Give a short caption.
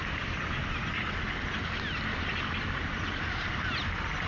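Steady chorus of small animals calling in an open crop field.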